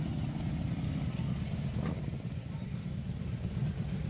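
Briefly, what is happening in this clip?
Harley-Davidson touring motorcycles' V-twin engines idling together, a steady low rumble.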